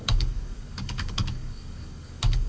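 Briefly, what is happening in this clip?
Typing on a computer keyboard: irregular keystrokes in short runs, entering a phone number, over a low hum.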